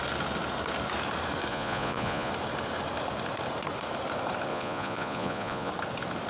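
Fire crackling inside a microwave oven as a JobMate 19.2 volt cordless drill burns: scattered sharp pops and ticks over a low hiss, with the loudest cluster of pops about three and a half seconds in.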